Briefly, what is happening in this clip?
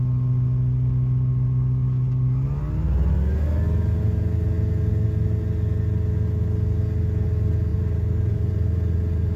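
Small light aircraft's fan-cooled engine running up.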